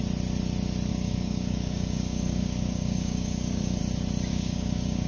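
A motor or engine running steadily: an even, continuous low hum that does not change.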